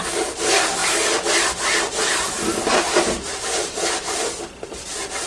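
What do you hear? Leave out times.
A cloth rubbed over the surface of a painted stretched canvas in repeated wiping strokes, an irregular scrubbing swish.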